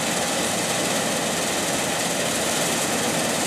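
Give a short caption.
New Holland CR8090 twin-rotor combine harvesting soybeans: its engine and machinery run loud and steady, with a faint hum over the noise.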